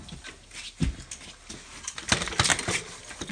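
A few dull knocks followed by a cluster of short clicks and rattles from a mountain bike's front suspension fork and brake hardware as the bike is handled and the fork pushed down.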